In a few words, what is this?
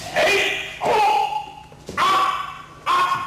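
shout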